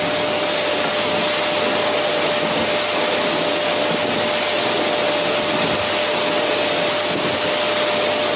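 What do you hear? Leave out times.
Vacuum cleaner running steadily: a loud, even rushing hiss, strongest in the high register, with one steady tone humming inside it.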